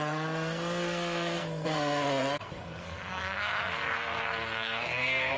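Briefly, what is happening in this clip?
BMW E30 rally car's engine revving hard, its pitch rising and falling through gear changes as it passes close by on loose gravel.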